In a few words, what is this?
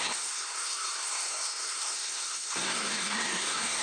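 circular saw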